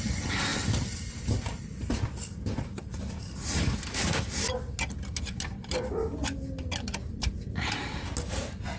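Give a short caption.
Scattered light metallic clicks and scrapes of a flat screwdriver and gloved hands working at a connecting-rod cap and bearing on the underside of an engine.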